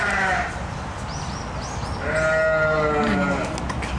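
Two long, bleat-like animal calls, the second louder and slightly falling in pitch, with faint high bird chirps between them.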